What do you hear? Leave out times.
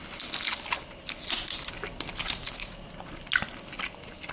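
Close-miked chewing and crunching of a hand-eaten meal of red rice and curry with cashews, dried fish and crisp crackers. The chewing is faint.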